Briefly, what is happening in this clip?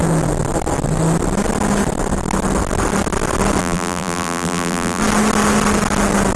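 Toyota AE86's stock 4A-GE twin-cam four-cylinder engine heard from inside the cabin under hard driving, its note climbing and falling as it is revved through the corners.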